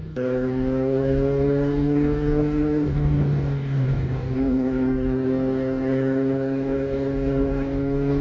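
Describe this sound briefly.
2024 Triumph Street Triple 765 RS inline-three with a Racefit Growler full exhaust, pulling away and accelerating hard.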